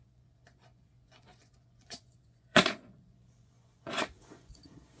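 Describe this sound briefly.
A key jingling on its ring and small metallic clicks as it is worked in the lock of a metal box.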